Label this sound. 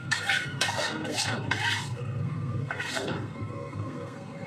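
spoon and plate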